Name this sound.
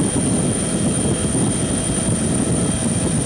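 helicopter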